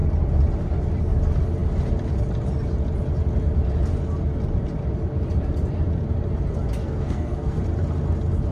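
Cabin noise inside an Airbus A350 slowing on the runway after touchdown: a steady low rumble of the wheels rolling on the runway together with the running Rolls-Royce Trent XWB engines, with a faint steady hum.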